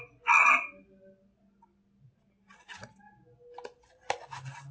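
Pink talking flash-card toy plays two short frog croaks through its small speaker. About three seconds in come light plastic clicks and scraping as a card is slid out of its slot and another is pushed in.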